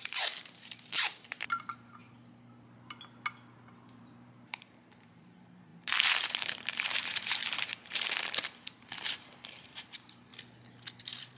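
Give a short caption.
Food packaging and wrappers being handled.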